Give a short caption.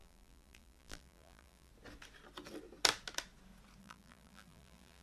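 Plastic CD jewel case being handled on a wooden table: a series of sharp plastic clicks and taps with rubbing in between.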